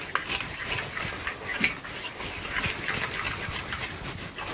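A metal utensil stirring thick yogurt marinade in a ceramic bowl: faint, irregular scraping and clicking against the bowl.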